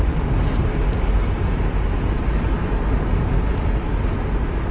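Steady rumble of a car driving along a highway: even road and wind noise, heaviest in the low end, with no change in pace.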